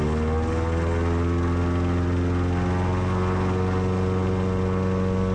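Lake Buccaneer's 200 hp Lycoming engine and pusher propeller at takeoff power, rising a little in pitch in the first second or so as it comes up to full power, then running steadily through the takeoff roll.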